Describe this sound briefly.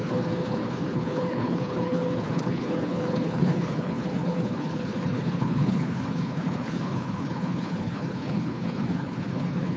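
Steady road and engine noise of a car moving at highway speed, heard from inside the cabin, with a constant hum over it.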